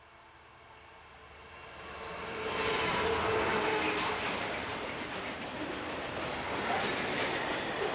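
Class 66 diesel freight locomotive approaching and passing, its engine getting louder until it goes by about two and a half seconds in. Its freight wagons follow, clattering over the rail joints with regular wheel knocks.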